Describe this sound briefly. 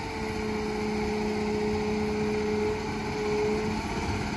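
Excavator's diesel engine running under load, its pitch dipping and recovering repeatedly as the hydraulics work, with scattered sharp knocks and clanks.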